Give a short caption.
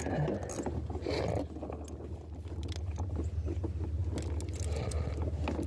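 Small wrench clinking and scraping on a car battery terminal bolt as it is loosened to disconnect the battery.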